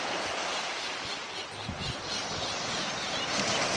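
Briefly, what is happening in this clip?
Small waves breaking and washing up a sandy beach.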